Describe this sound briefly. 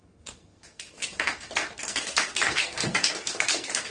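A small audience applauding.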